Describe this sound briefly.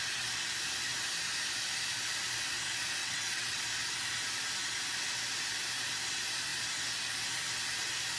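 TurboTorch brazing torch flame hissing steadily as it heats a steel-to-copper tube joint for brazing.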